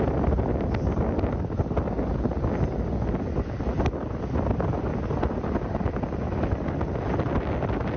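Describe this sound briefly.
Wind buffeting the microphone on the roof of a moving Isuzu Elf minibus, with the diesel engine running underneath.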